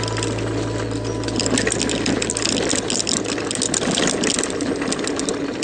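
Off-road electric scooter riding over a gravel track: a steady low motor hum, with the tyres crackling over the stones and the scooter rattling over bumps, busier from about two seconds in.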